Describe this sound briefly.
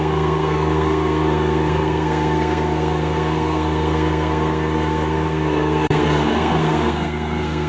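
John Deere 2320 compact tractor's three-cylinder diesel engine running at steady throttle while its loader works a grapple.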